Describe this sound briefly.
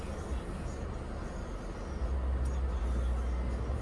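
Car road and engine noise heard from inside the car.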